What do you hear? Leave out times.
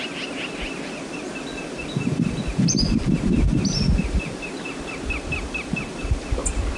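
Steady rush of river water.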